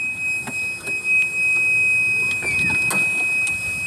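Golf cart's reverse warning buzzer sounding one steady high tone as the cart backs up. A few knocks and rattles from the cart come through it, the loudest a little after three seconds in.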